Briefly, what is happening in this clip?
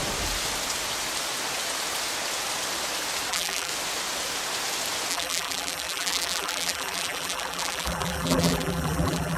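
Steady rain.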